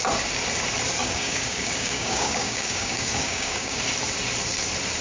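Shrimp sizzling in a frying pan as a spatula stirs them: a steady frying hiss.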